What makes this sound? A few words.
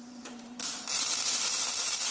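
welder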